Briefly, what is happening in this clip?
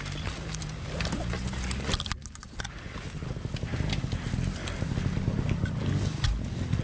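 Two-stroke dirt bike engine running at low revs, with frequent knocks and clatter over rough ground.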